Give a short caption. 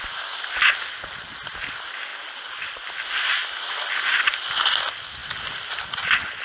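Footsteps through tall dry grass and snow, with stalks brushing against clothing, broken by three short sharp snaps.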